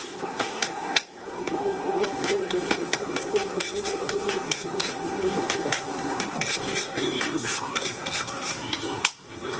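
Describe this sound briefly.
Metal spatula scraping, tapping and chopping against a flat iron tawa as eggs and fried fish are mixed into a bhurji, with a steady sizzle of frying. A steady low hum runs underneath.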